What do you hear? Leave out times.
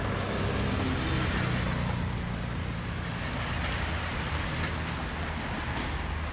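Motor vehicle engine and road noise: a steady rumble and hiss.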